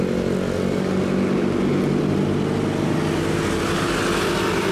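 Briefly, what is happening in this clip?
Airbus A320-232's IAE V2500 jet engines under a heavy, loud roar.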